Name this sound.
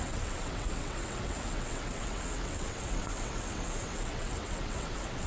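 insect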